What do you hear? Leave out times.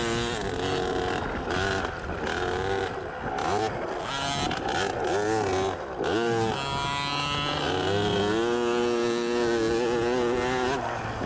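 KTM 50 kids' dirt bike's small single-cylinder two-stroke engine racing, revving up and easing off over and over.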